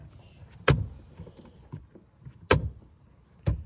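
The centre armrest lid of a BMW X1 being worked open and shut, giving three sharp plastic knocks: about a second in, midway and near the end. It snaps shut hard rather than closing slowly.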